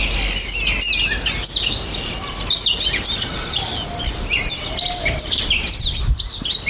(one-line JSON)
{"title": "Férange, Ébersviller, France - Early Birds", "date": "2012-04-28 09:11:00", "description": "Birds in the morning", "latitude": "49.29", "longitude": "6.40", "altitude": "239", "timezone": "Europe/Paris"}